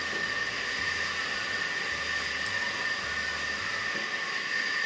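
A steady hiss with a constant high-pitched whine, unchanging throughout.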